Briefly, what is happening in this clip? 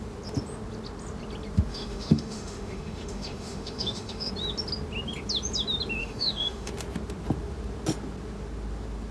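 Honeybees buzzing in a steady hum at the hives.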